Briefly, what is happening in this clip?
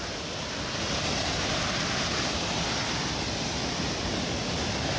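Flooded, rain-swollen mountain stream rushing over boulders.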